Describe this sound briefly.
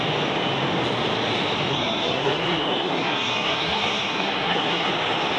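Boeing 737-800's CFM56-7B turbofan engines running steadily at idle: an even, loud rush with a faint high whine.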